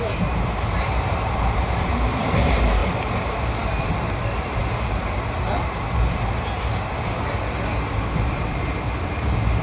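Passenger train running steadily at speed, a continuous low rumble of wheels on rails heard from inside the coach.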